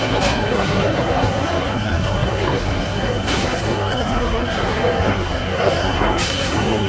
a narrow, back street with small cafes, locals sitting at tables, talking and playing backgammon. recorded close to a broken, noisy intercom.
Heraklion, Greece